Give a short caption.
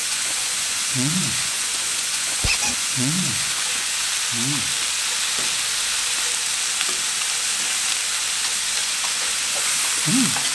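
Beef rib-finger meat (galbisal) frying in a hot frying pan.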